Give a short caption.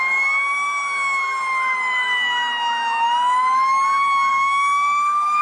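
Several emergency vehicle sirens, fire trucks among them, sounding together as the vehicles pass.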